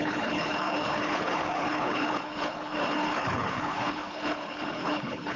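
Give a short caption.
CNC forging hammer and forge machinery running.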